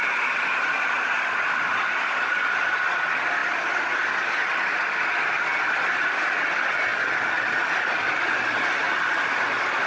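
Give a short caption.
Märklin HO model trains running on the track: a steady whirr of small electric motors and wheels rolling on the rails.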